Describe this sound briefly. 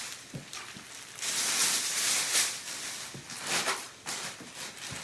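Plastic wrapping on a mattress crinkling and rustling in surges as the mattress is pushed and shifted into place, with a few soft thumps from the mattress being handled.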